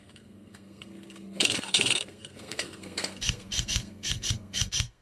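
A loud rustling scrape about one and a half seconds in, then quick footfalls, roughly five a second: someone running over dry twigs and leaf litter with a head-mounted camera, the thuds and rustles coming through the mount. The run stops abruptly near the end.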